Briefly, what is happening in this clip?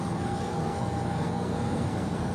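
Motorboat engine running steadily at speed, with the rush of water from the churning wake: a constant drone with a steady high whine over it.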